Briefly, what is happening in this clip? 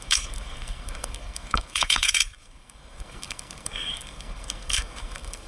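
Suppressed AR-15 pistol in .300 AAC Blackout, fitted with a SilencerCo Omega 300 suppressor, firing.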